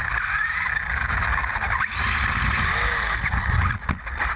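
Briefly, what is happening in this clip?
Losi Mini-T electric RC truck heard on board: its motor and gears whine up and down in pitch as the throttle is worked, over a steady rumble of tyres on asphalt. There are a few sharp knocks along the way.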